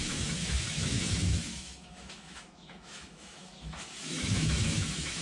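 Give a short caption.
Paint roller on an extension pole rolling thick wall paint up and down a wall.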